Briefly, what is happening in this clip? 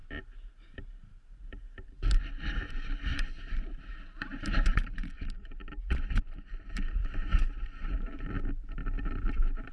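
Snow scraping and hissing under a person's body and clothing as he slides down a snowy slope, with wind buffeting the action camera's microphone in a low rumble and the camera pole knocking. The noise comes in uneven surges with many sharp knocks.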